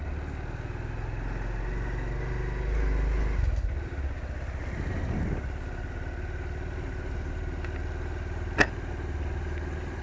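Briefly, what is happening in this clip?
Honda Verza motorcycle's single-cylinder engine running steadily as the bike is ridden at low speed.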